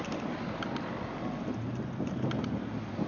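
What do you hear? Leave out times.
Road traffic noise.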